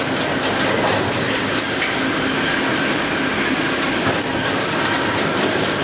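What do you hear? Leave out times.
Sawmill machinery running.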